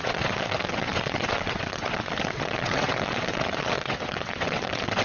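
Heavy rain starting to pour: a steady hiss of rain with dense, sharp taps of drops striking close by.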